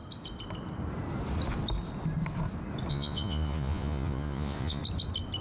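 Low rumble of wind buffeting the microphone, with short runs of high chirping bird notes breaking through about four times.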